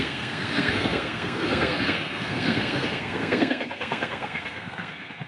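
Berlin–Warsaw Express passenger coaches passing close at speed: wheel rumble and clatter, with a regular beat about once a second as each coach's wheels go by. The sound fades away after the last coach passes about three and a half seconds in.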